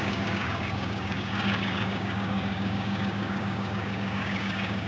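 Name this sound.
road traffic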